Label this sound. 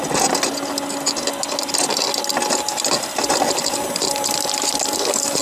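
crabs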